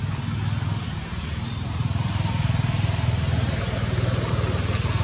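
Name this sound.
engine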